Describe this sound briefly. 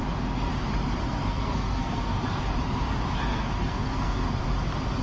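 Steady low rumble with a faint constant hum from a diesel locomotive idling on a far station track.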